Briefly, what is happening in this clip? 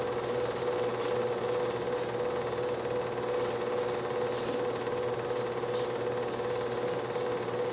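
8mm film projector running: a steady mechanical whir with a constant hum and faint, irregular clicks.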